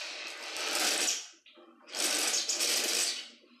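Espresso machine's Ulka-type vibratory pump buzzing in two runs of about a second and a half each, with a short pause between, pushing water out through the group head to flush it.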